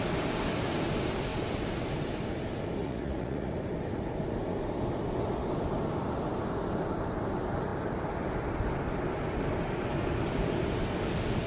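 Ocean surf breaking and washing up a sandy beach: a steady wash of waves, the hiss easing off in the middle and swelling again toward the end as more waves break.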